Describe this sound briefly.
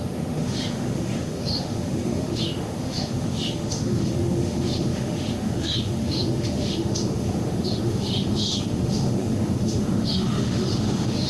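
Distant jet airliner high overhead: a low, steady rumble that slowly grows louder. Small birds chirp over it in quick, short calls.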